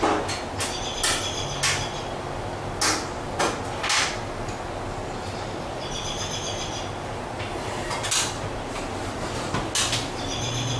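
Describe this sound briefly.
Hands working at the metal front panel of a ceiling-mounted electric garage heater: a dozen or so sharp, irregularly spaced clicks and knocks.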